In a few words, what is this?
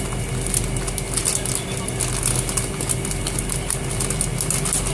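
plastic bag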